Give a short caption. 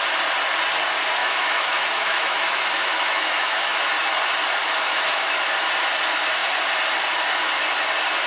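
Vacuum cleaner running with a steady, even rushing hiss.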